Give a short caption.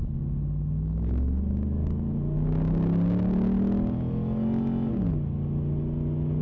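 Dodge Ram Hemi V8 exhaust through a Dynomax Race Bullet muffler.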